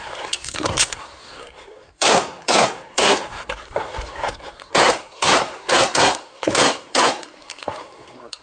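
Sig P320 X-Five pistol firing a fast string of shots, mostly in pairs about half a second apart, around ten shots from about two to seven seconds in, after a short lull. A voice is heard briefly near the end.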